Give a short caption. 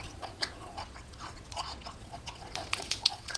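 Close-up mouth sounds of a person eating: irregular crisp crunches, clicks and wet chewing, including bites of raw lettuce leaf.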